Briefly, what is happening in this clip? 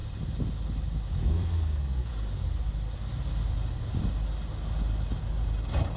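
Mitsubishi Lancer Evolution IX's turbocharged four-cylinder engine accelerating, its pitch rising in several runs with drops between as it changes gear, over a steady low rumble.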